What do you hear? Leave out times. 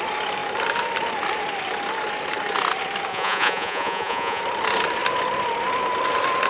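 A tadpole recumbent trike rolling along a paved path: tyre and drivetrain noise under a steady whine that wavers slightly in pitch, with a few faint clicks.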